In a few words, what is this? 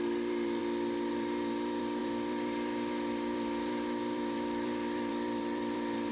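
air compressor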